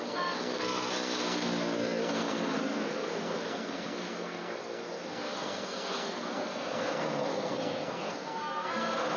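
Loud motor traffic noise that swells about a second in and eases off after a couple of seconds, over a woman's singing voice inside a city minibus.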